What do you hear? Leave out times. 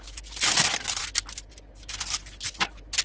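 Scattered clicks and scrapes of a metal cake server and silicone spatula working batter across a parchment-lined baking tray, over a steady low hum.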